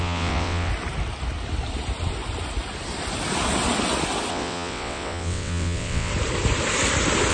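Sea waves washing onto the beach, the surf hiss swelling about midway and again near the end, with wind buffeting the microphone as a steady low rumble.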